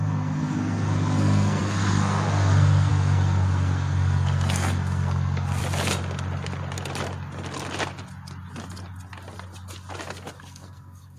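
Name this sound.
vehicle engine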